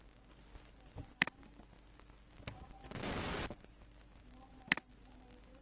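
Two sharp computer-mouse clicks about three and a half seconds apart, with a short half-second burst of hiss between them.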